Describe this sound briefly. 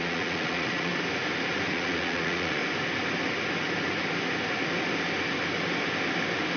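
Jet engine and rushing air heard from inside the closed cockpit of a two-seat jet in flight: a steady, even rush with a faint steady hum under it, unchanging throughout.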